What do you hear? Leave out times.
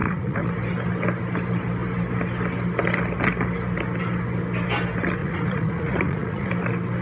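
Clear plastic bag crinkling and crackling in irregular bursts as a hand shifts the small plastic toy wrestler figures packed inside it. A steady low hum runs underneath.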